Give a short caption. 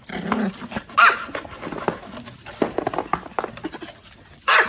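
Pomeranians yapping and barking in a run of short, irregular calls.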